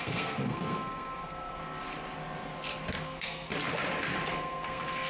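Steady hum of factory machinery, with a few light knocks and clatters as plastic sheets and rings are handled and stacked, the clearest between about two and a half and four seconds in.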